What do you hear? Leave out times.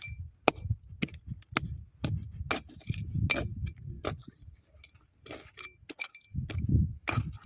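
Small hatchet hacking at dry, stony ground: many irregular sharp clinks of the steel blade striking rock, some ringing briefly, mixed with duller thuds as it bites into the soil.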